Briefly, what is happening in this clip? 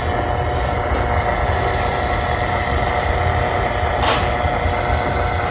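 Plastic cube clock radio being handled and turned over.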